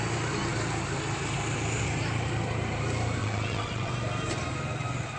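ATV (quad bike) engines running steadily at low speed as they roll past.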